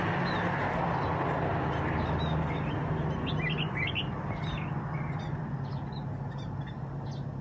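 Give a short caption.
Scattered short high chirps from a small animal.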